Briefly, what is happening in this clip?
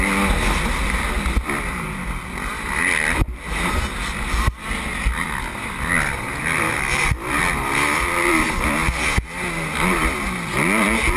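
Motocross bike engine heard close from the onboard camera, revving up and dropping back over and over as the rider accelerates out of turns and shifts on the dirt track.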